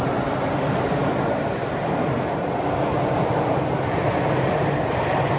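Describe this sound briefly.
Sotetsu 9000 series electric train departing an underground platform. Its traction motors whine, rising in pitch as it accelerates, over steady wheel-and-rail rumble.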